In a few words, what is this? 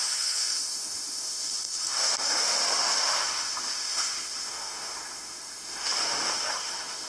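waves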